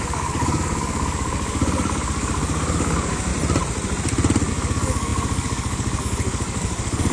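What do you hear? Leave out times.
Trials motorcycle's single-cylinder engine running at low revs with a steady pulse, riding slowly down a steep section.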